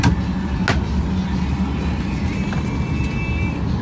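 Sharp clacks of an airliner seat's fold-out tray table being deployed from the armrest: a loud clack at the start and a lighter one about a second in, with a duller thump near the end. Under them runs the steady hum of the aircraft cabin.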